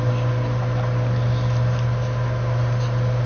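Steady low electrical hum of the room, with faint rustling and scratching as ribbon and a paper flag on a stick are handled; no clear scissor snip.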